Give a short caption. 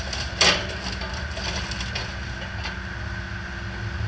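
John Deere compact excavator's diesel engine running steadily while it crushes and splinters the wooden framing of a mobile home. Scattered cracks and crunches.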